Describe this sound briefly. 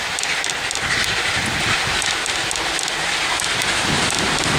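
Steam-hauled train of vintage passenger coaches passing close by.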